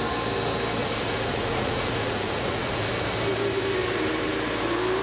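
Mikado Logo 700 electric RC helicopter in flight: a steady buzz from the spinning rotor blades, with a high motor whine above it. The pitch wavers slightly from about halfway through as the pilot changes power and pitch.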